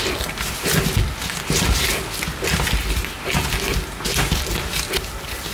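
Stiff noodle dough being kneaded by gloved hands on a marble countertop: faint, irregular soft presses and squishes, one or two a second.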